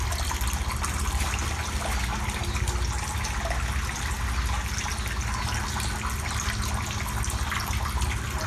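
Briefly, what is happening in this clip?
Water running steadily into a shallow eel-rearing tank, with a low steady hum underneath.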